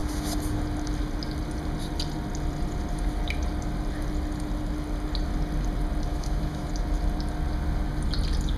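Water in a goldfish aquarium trickling and dripping, with scattered small ticks and splashes, over a steady hum.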